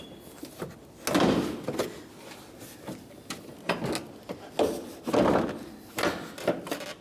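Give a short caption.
Plastic front bumper cover of a Honda Civic being lifted and worked into place on the car's front end: irregular knocks, clunks and rattles of plastic against the body, with a few louder thunks.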